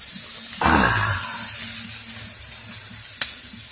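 Pork belly and chicken pieces sizzling on a grill grate over wood embers: a steady high hiss, with one sharp pop near the end. About a second in, a short voice-like sound slides down in pitch.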